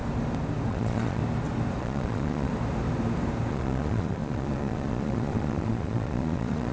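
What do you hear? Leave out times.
Lawnmower engine running steadily, a loud continuous drone that swells and eases slightly.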